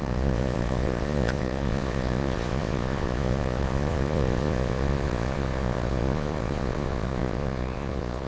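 Steady low rumble of background noise with a faint steady hum, and a single sharp click about one and a half seconds in.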